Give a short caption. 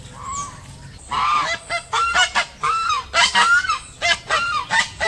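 Domestic geese honking.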